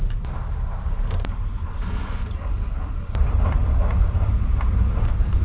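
Kintetsu Hinotori limited express train running, heard inside the passenger cabin: a steady low rumble that grows louder about three seconds in, with a few short sharp clicks.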